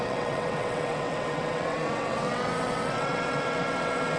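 Omron blood pressure monitor's cuff-inflation pump whirring steadily as it pumps up the arm cuff, its pitch rising a little about two seconds in.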